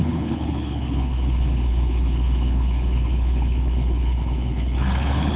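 Truck-mounted borewell drilling rig's engine running steadily with a deep hum, a faint high whine sinking slowly in pitch over it.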